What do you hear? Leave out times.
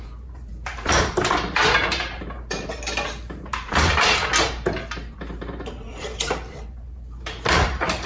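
Wooden Glimåkra Standard floor loom being woven on by hand.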